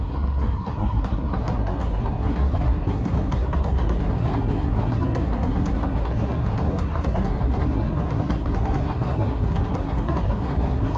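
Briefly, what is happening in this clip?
A New York City Subway 4 train running past, its steel wheels clattering with rapid clicks over the rail joints.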